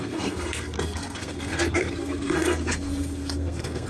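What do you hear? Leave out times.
Cardboard packaging being handled: a retail box scraping and tapping against its cardboard shipping carton.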